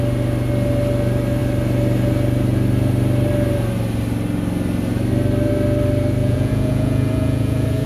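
Motorboat engine running steadily under power through rapids; its pitch dips slightly about halfway through, then climbs a little near the end.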